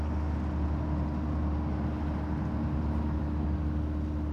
Jablanac-Rab, Ferry
Feery aproach harbour Jablanac
Ličko-Senjska županija, Hrvatska